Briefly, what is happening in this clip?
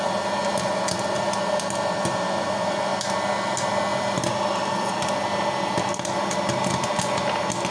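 Electric hot-air popcorn maker running, its blower whirring steadily.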